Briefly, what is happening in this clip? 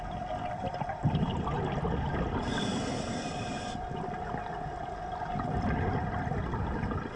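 Scuba diver breathing through a regulator underwater.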